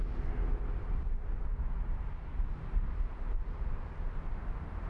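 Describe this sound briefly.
BNSF freight train moving off down the line.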